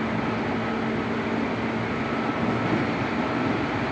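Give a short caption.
Running sound inside a JR 205 series electric commuter train's motor car: the steady rumble of wheels on rail under a faint traction-motor whine whose pitch climbs slowly as the train gathers speed.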